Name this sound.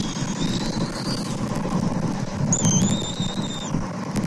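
bird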